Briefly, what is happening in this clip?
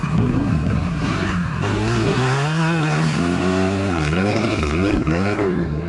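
Motocross dirt bike engine revving up and down again and again as it comes past on a dirt track, the pitch rising and falling with each burst of throttle.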